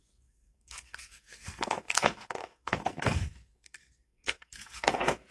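Paper rustling and crinkling in several short bursts: the pages of a glossy catalogue being handled and turned.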